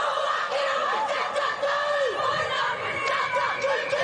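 A women's team performing a Māori haka: a group of women chanting and shouting the war cry together.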